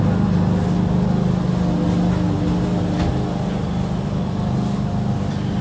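A petrol lawn mower engine running steadily: a constant low drone with no change in pitch.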